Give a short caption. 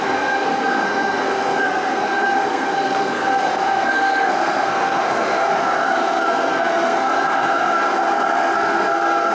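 Tōyō Rapid Railway 2000 series electric train running through a subway tunnel, heard from inside the front car: a steady rumble of wheels on rail with a steady whine over it.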